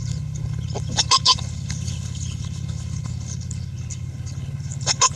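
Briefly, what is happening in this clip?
Newborn goat kid bleating in short, high-pitched calls.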